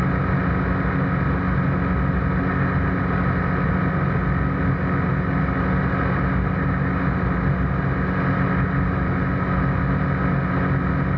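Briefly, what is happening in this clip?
ICP Bingo ultralight's engine and propeller droning steadily in flight, heard from inside the cockpit.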